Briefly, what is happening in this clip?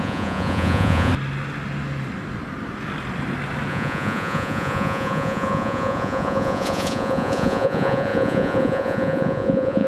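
A tram running on street track close by, its wheels rumbling and rattling over the rails.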